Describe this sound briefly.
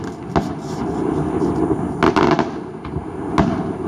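Aerial fireworks shells bursting over the water.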